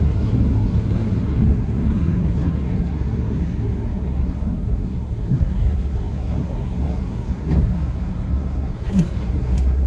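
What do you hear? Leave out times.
Car engine heard from inside the cabin.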